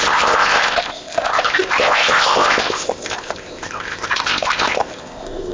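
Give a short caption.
A hooked catfish thrashing at the surface of shallow water: bursts of splashing with short lulls between.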